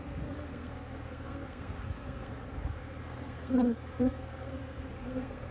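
Honey bees buzzing in a steady hum around an opened hive, with a few brief louder bursts and knocks about three and a half seconds in and again near the end.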